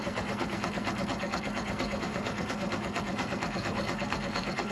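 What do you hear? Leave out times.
Computerised embroidery machine stitching at a fast, steady rate.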